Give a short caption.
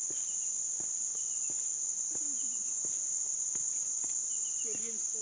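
A steady, high-pitched drone of insects in the trees, with short chirps repeating now and then and light footsteps on a dry, leaf-covered trail.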